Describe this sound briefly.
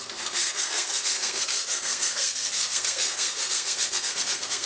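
Hand sanding the cut edges of the power-pod hole in a model aircraft wing: fast back-and-forth rubbing strokes in two long spells.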